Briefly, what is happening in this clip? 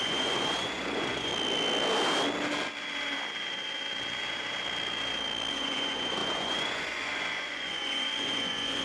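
T-Rex 800 RC helicopter in flight, heard up close from a camera mounted on it: a steady high whine from its motor and rotor drivetrain that dips slightly now and then as the pilot works the controls.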